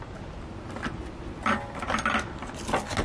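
A polymer £5 banknote and a clear plastic binder pocket being handled. A few short crinkles and clicks come about halfway through and again near the end, the sharpest near the end.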